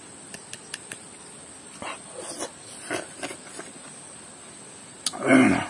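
Eating sounds from a person eating crisp star fruit chutney: light clicks of a toothpick against the stone bowl, a run of short crunching chews, then a louder noise about five seconds in. A steady high insect drone runs underneath.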